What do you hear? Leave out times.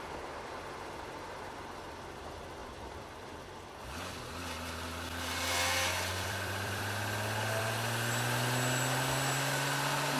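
Venturi Atlantique 300's 3-litre single-turbocharged PRV V6 accelerating hard through the gears. The engine note climbs in pitch and drops back at each upshift, several times over.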